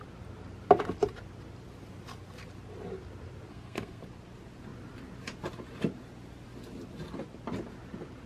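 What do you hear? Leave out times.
Light handling sounds: soft rustling of a foam pool-noodle collar and scattered small clicks and taps of a plastic net pot being pressed together and set into a hole in a plastic tote lid.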